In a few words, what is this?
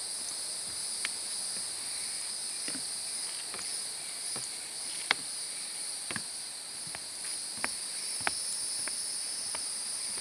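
insects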